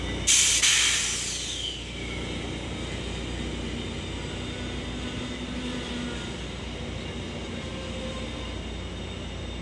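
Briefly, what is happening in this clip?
Diesel locomotive of an exo commuter train running with a steady low engine rumble as the train moves past and away.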